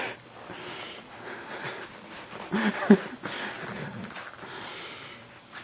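A dog snuffling and snorting amid the shuffling, crunching noise of its booted steps in snow, with a brief low voice-like sound about two and a half seconds in.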